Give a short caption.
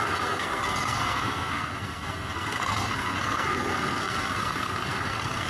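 Motorcycle running on the road, heard from on board, with steady engine and road noise.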